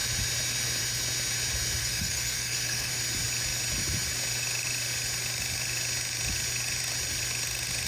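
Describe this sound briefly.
Handheld power drill running steadily as a time-sert drill bit cuts the stripped threads out of a bolt hole in a Subaru EJ25 aluminium engine block.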